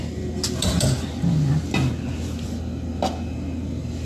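Metal kitchen utensils clinking against an aluminium pot of cupcake batter: a handful of sharp, separate clinks, three close together about a second in, then one at about two seconds and one at about three seconds.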